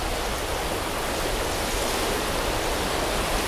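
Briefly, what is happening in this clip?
Sea waves washing onto a beach.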